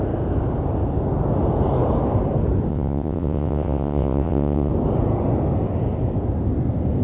El Prat de Llobregat, Espagne - Llobregat - Barcelone - Espagne - Entre la plage et la piste de décollage.
Llobregat - Barcelone - Espagne
Entre la plage et la piste de décollage.
Ambiance.
ZOOM F3 + AKG C451B